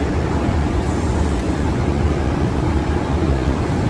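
City street traffic: a steady low rumble of car engines and tyres.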